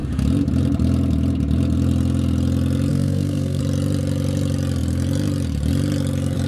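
Motorcycle engine running steadily. It comes in suddenly at the start and wavers briefly near the end.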